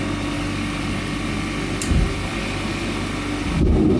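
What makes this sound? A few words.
air blower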